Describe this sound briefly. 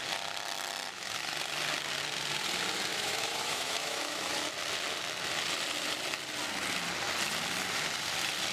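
Several demolition-derby pickup truck engines running hard at once, their pitch rising and falling again and again as the drivers rev them, over a continuous roar.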